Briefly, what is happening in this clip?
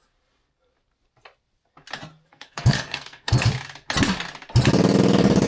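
2014 Kawasaki KX250F's fuel-injected four-stroke single giving a few short bursts.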